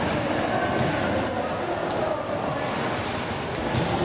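Floorball game play on a sports-hall court: players' shoes squeaking sharply on the floor many times in quick succession, over a steady din of play.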